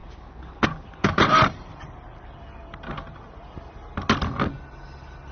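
Two short clusters of clattering knocks about three seconds apart, the first the louder, over a low steady hum.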